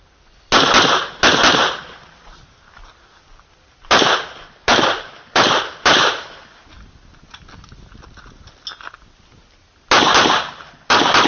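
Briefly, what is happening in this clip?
Semi-automatic fire from an AR-style carbine.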